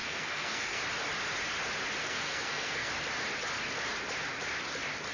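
Large audience applauding steadily, dying away near the end.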